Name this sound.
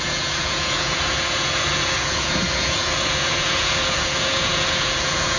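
grinding machine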